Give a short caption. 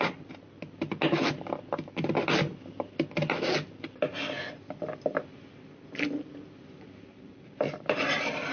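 Kitchen knife cutting raw sweet potato on a wooden cutting board.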